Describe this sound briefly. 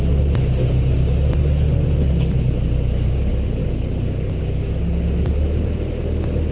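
Toyota Hilux engine running at low revs as the 4WD crawls up a rutted, rocky off-road track, a steady low rumble that rises and falls a little with the throttle.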